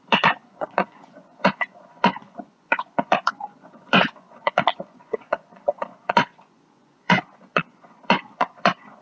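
A metal spoon clinking against the inside of a glass measuring cup while stirring lemonade, in irregular clinks of two or three a second.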